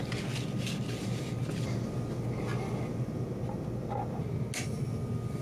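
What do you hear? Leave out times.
A vinyl LP and its sleeve being handled and the record laid on a turntable platter: soft paper-and-vinyl rustles.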